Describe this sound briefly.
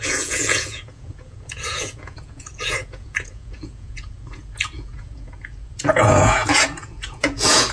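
A person chewing and eating: a run of small wet mouth clicks and smacks.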